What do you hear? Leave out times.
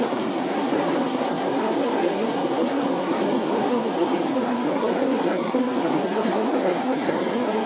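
Steady, even cabin drone of a Beechcraft King Air 300's twin turboprop engines and propellers on final approach.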